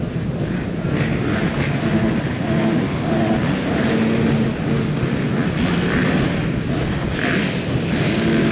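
A field of motocross bikes at the starting gate, their engines running and revved up and down while they wait for the start.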